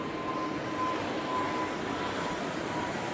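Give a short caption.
Airbus A320neo's twin turbofan engines at take-off thrust during the climb-out: a loud, steady rushing with a high engine whine that slowly falls in pitch as the jet passes and draws away.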